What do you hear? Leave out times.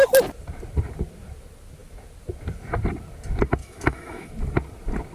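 A player running on foot.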